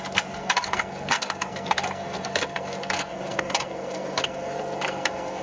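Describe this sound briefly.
Metallic clicks and clinks of a socket and bar working the wheel nuts of a steel wheel.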